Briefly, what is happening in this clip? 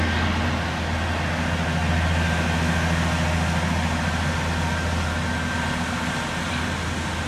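Steady low rumble of heavy engines from road-building machinery and traffic.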